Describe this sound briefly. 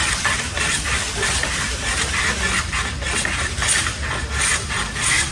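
Wooden strips of an aircraft fabric-attachment panel being rubbed and scraped by hand in quick, uneven strokes.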